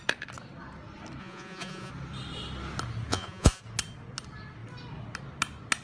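Heavy cleaver chopping and cracking a sea crab claw on a wooden chopping board: a run of sharp knocks, the loudest a deep thud about three and a half seconds in.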